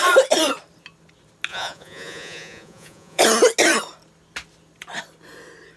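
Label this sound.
cough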